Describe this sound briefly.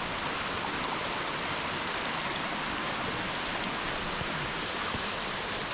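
Steady rush of creek water and a nearby waterfall, an even hiss with no pauses.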